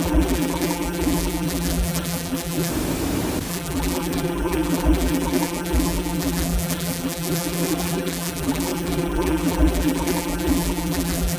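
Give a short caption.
A steady hiss.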